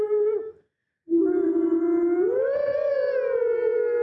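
A long howl held on a steady pitch. It breaks off just under a second in, then comes back as a longer note that rises in pitch in the middle and settles slightly lower.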